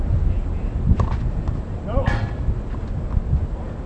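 Low wind rumble on the microphone, with faint distant voices, a sharp knock about a second in and a brief call a little past the middle.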